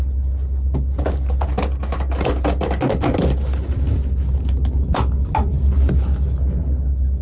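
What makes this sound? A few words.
toiletry bottles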